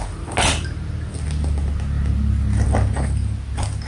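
Lace bobbins knocking together once in a sharp click during bobbin lacemaking, followed by soft rubbing of hands on the lace pillow and a few faint light taps.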